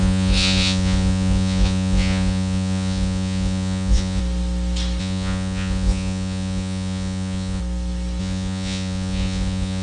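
Steady electrical mains hum, a low buzz made of several fixed tones, with a few faint, brief hissy rustles.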